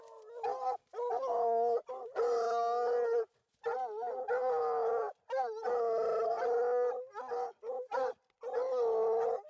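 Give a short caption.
Walker coonhounds baying at quarry holed up under a rock, the way hounds bay when they have game treed or cornered.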